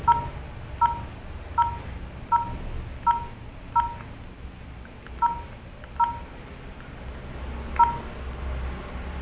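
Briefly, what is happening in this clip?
Nokia 3806 keypad tones: a short, identical beep for each key press while the menus are navigated.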